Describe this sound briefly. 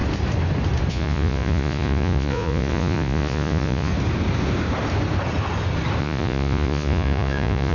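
Freight train rolling past at close range, a string of tank cars, covered hoppers and boxcars, their steel wheels rumbling and clattering steadily on the rails.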